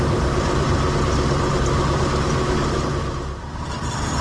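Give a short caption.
The 350 small-block V8 of a 1976 Chevrolet K20 running steadily.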